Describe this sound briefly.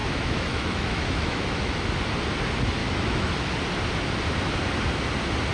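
Snoqualmie Falls, a tall waterfall in high flow, rushing as a steady, loud, even roar of falling and churning water.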